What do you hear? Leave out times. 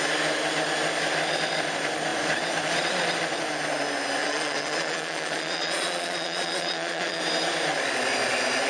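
A drone's electric motors and propellers buzzing steadily in flight, close up from the drone's own camera, the pitch wavering up and down several times.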